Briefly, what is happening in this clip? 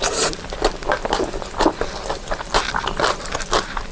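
Close-miked mouth chewing a spoonful of jjajang rice with chopped Cheongyang chili peppers.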